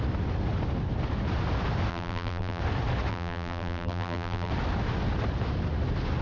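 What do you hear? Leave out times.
Car driving at a steady speed: a loud, constant low rumble of wind on the microphone mixed with tyre and road noise.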